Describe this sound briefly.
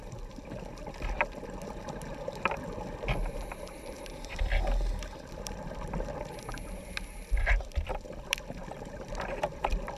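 Muffled underwater noise of a scuba dive recorded through a camera housing.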